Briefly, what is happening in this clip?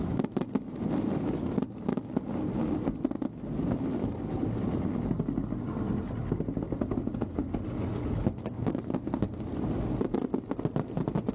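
Aerial fireworks display going off in a continuous barrage: many sharp booms and crackles follow one another closely throughout, over a steady low rumble.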